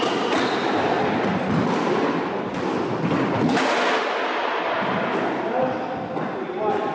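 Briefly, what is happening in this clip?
Squash being played on a wooden court: repeated sharp knocks of the ball off rackets and walls, with short high squeaks of shoes on the floor.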